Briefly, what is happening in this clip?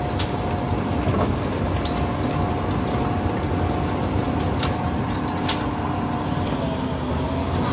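Wirtgen W100 CFi cold planer milling off asphalt, its engine and cutting drum running steadily under a faint held whine, while the conveyor drops planings into a tipper truck.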